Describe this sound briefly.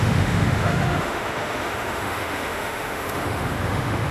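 Low, steady rumble of a vehicle engine running close by.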